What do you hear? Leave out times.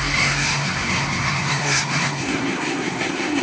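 Airbrush spraying paint: a steady hiss of air over the hum of a small air compressor's motor.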